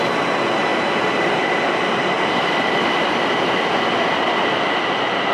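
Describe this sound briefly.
Pittsburgh light rail train pulling away from the platform into the tunnel.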